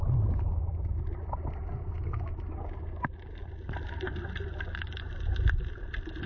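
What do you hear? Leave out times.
Underwater sound picked up by the camera: a steady low hum of boat engines carrying through the water.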